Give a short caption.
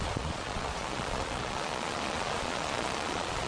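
Steady rushing of a fast-flowing glacial meltwater river, with wind buffeting the microphone in low gusts.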